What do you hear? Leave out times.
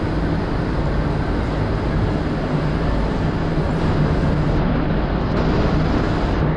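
81-760/761 'Oka' metro train standing at a station with its doors open: a steady low hum and rumble from the train and station, with a few faint clicks.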